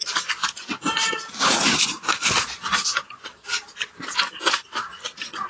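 Close-miked eating of fresh red chilies: chewing and lip smacks making many sharp clicks, with a hard, hissing breath about one and a half seconds in, a person panting at the heat of the chilies.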